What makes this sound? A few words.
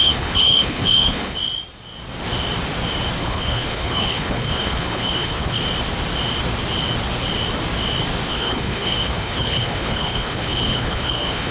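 insect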